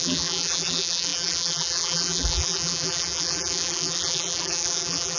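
Sliced onions frying in hot oil in a wok, a steady sizzling hiss with a faint low hum underneath; a low thump about two and a half seconds in.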